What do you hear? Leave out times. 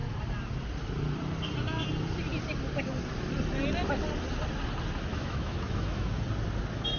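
Street ambience: a steady rumble of passing cars and motorcycles.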